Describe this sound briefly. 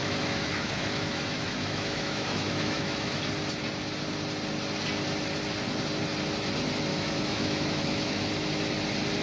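CRL800 copper wire shredding and granulating line running: a steady machine hum with several held tones from its motors and blower over dense mechanical noise.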